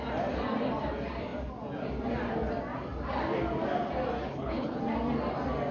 Sound effects > Human sounds and actions
Family Restaurant/Bar/Grill - Chatter/Ambience
Kids and adults socializing and chatting in a busy local pizza shop.
ambiance, ambience, ambient, bar, chatter, children, crowd, field-recording, people, restaurant, talking, tavern, voices